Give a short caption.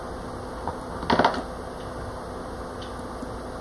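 Steady hum of room noise, like a fan.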